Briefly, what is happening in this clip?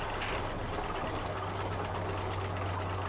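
Anchor windlass winching in the anchor chain: a steady motor hum under a continuous rattle of chain.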